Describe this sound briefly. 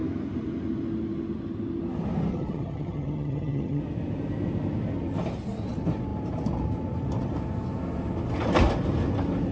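Autocar automated side-loader garbage truck's engine running as the truck rolls slowly up to the curb.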